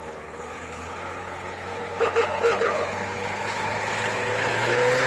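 Tofaş Serçe saloon's engine pulling under load as the car climbs a muddy track, its note steady in pitch and growing steadily louder as it approaches. A few short calls from a voice cut in about two seconds in.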